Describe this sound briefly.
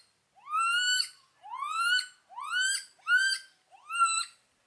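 Baby gibbon calling.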